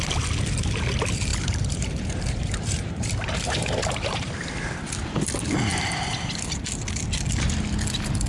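Wind buffeting the microphone over water splashing and lapping, with scattered short clicks and knocks.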